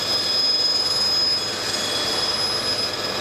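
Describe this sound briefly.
Bandsaw with a quarter-inch blade running and cutting a taped stack of thin timber strips along a curved line. It is a steady whine of several held tones that changes character a few times during the cut.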